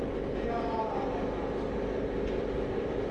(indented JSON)
{
  "title": "[IIIV+tdr] - Vukov Spomenik, stanica: peron",
  "date": "2011-10-29 17:46:00",
  "latitude": "44.80",
  "longitude": "20.48",
  "altitude": "129",
  "timezone": "Europe/Belgrade"
}